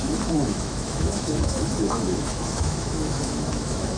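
A dove cooing several times in the background, soft low-pitched coos, with a few low thuds now and then.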